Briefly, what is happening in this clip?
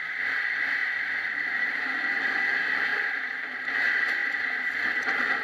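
Off-road vehicle's engine running as it drives over a dirt track, heard from a camera mounted by the front suspension, its pitch rising and falling as it revs, over a steady hiss.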